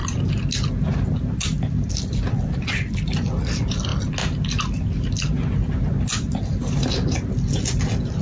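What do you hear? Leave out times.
A person eating a shrimp boil close to the microphone: quiet chewing with a few sharp mouth clicks and smacks scattered through.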